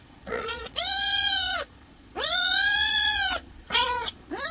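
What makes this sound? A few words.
kitten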